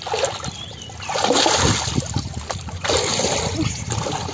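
Hands splashing and sloshing in shallow water, in three bursts: a short one just after the start, the loudest about one and a half seconds in, and another about three seconds in.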